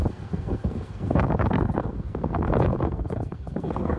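Wind buffeting the microphone as a golf cart drives along, with the low rumble of the ride underneath; gusty, growing louder about one and a half seconds in.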